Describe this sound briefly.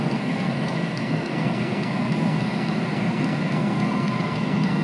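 Diesel air heater running at full power on a self-sustaining burn: a steady rush of combustion and blower fan.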